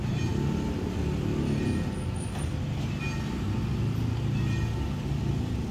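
Road traffic passing close over a level crossing: motorcycle and small-truck engines running as they drive by.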